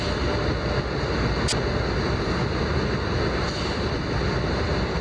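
Car wash machinery running: a PECO grill brush spinning its blue cloth strips against a car's front and side under water spray, making a loud, steady wash of noise over a low rumble. A single sharp click comes about one and a half seconds in.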